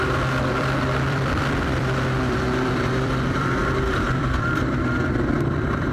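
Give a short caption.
Engine of a front-wheel-drive sport compact race car running hard at racing speed, heard on board, its pitch rising and falling slightly with the throttle. Steady wind and road noise under it.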